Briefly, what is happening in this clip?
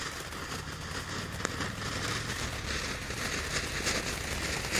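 Panda Frozen crackling fountain battery burning: a hissing spray of sparks that grows steadily louder.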